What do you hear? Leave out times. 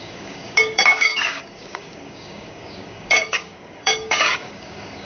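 A metal spatula stirring thick mango pickle in a metal pot, clinking and scraping against the side in irregular clusters of strokes with short pauses, each clink ringing briefly with the pot's tone.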